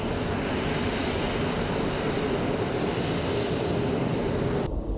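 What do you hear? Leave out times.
A steady engine running.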